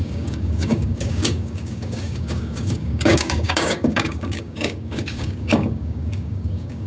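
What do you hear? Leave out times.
Irregular metallic clicks, knocks and scraping from work at the 904 TorqueFlite automatic transmission's shift linkage under a car, over a low steady hum.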